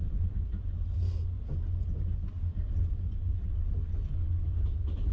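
Steady low rumble of a moving passenger train heard from inside the carriage, with a brief hiss about half a second in.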